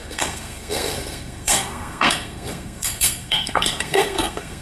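A metal spoon and kitchenware clinking against a frying pan and dishes: a scattered run of sharp clinks. The loudest comes about one and a half seconds in, and a quick cluster follows between three and four seconds in.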